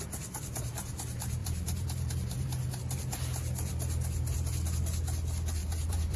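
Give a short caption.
Salt, pepper and garlic dry rub being sprinkled and rubbed over a raw pork butt by hand: a faint, irregular patter and rubbing.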